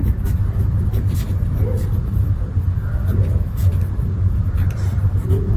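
Ballpoint pen writing on notebook paper: faint, irregular scratching strokes over a low steady hum.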